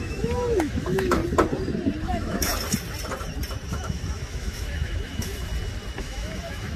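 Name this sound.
voices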